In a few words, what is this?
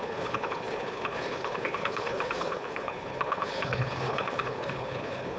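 applause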